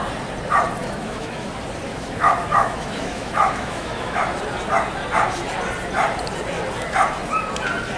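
A dog barking in short, sharp yaps, about ten of them at irregular intervals of half a second to a second, some in quick pairs.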